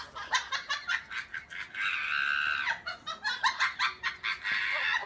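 Animal calls: a fast run of short clucking pulses, with a longer, higher drawn-out call about two seconds in.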